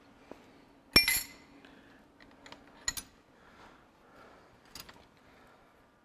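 Spanner clinking against the steel injector clamp and nuts on a Ferguson 23C diesel engine's cylinder head as they are undone: one sharp ringing clink about half a second in, then a few lighter clicks.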